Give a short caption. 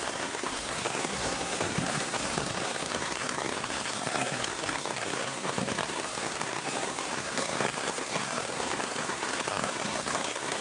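Steady rain falling.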